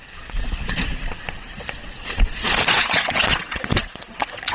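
A rider sliding down a short, wet plastic waterslide lane. Water rushes and splashes right against the camera, with a sharp thump about halfway through and the loudest burst of splashing just after it.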